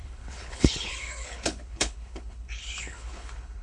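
A ginger cat meowing twice, the first call about a second in and the second near three seconds. A sharp knock just before the first meow is the loudest sound, followed by a couple of fainter clicks.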